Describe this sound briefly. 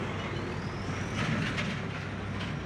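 Heavy diesel trucks passing close, with a steady engine rumble and tyre and road noise.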